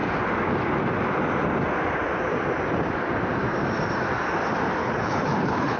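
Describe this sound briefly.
Boeing 787-8 airliner's jet engines during the landing rollout just after touchdown: a steady rushing noise.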